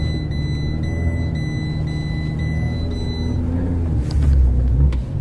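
Fiat 500 Abarth's 1.4-litre turbocharged four-cylinder and its snow tyres rumbling, heard from inside the cabin while driving through deep snow, with a brief surge about four and a half seconds in. A high seatbelt-warning tone sounds in the background and stops about three and a half seconds in.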